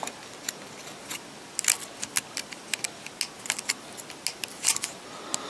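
Scattered small metallic clicks and taps from fingers and a screwdriver working the brush holder and terminal tags of a Lucas ACR alternator as a part is pushed home.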